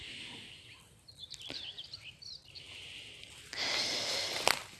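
Birds singing in the open, a few thin chirps in the middle. Near the end a louder stretch of rustling noise comes in.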